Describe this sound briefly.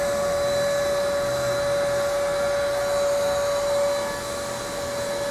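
Paint spray gun running steadily as a motorcycle frame is sprayed: a constant motor whine under a hiss of air.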